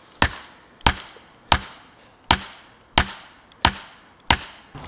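Axe striking a wooden stake: seven sharp blows at an even pace, about one every two-thirds of a second, each with a brief ringing tail. The blows stop about four and a half seconds in.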